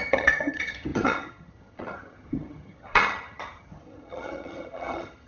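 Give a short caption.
Metal pot lid being banged and knocked about on the floor by a baby: irregular clattering knocks, many with a short metallic ring.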